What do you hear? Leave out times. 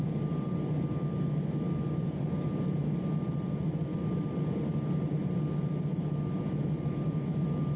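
Steady cabin noise of an Airbus A320-232 on the ground with its IAE V2500 engines idling: a constant low hum with a thin, unchanging whine above it.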